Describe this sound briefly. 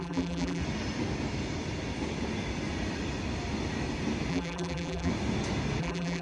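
An Indian Railways goods train of covered boxcar wagons rolling past, making a steady rumble of steel wheels on the rails.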